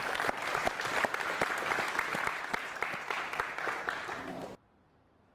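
Audience applauding, a dense patter of many hands clapping that cuts off abruptly about four and a half seconds in, leaving near silence.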